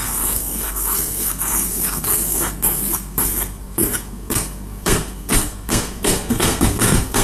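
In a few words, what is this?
marker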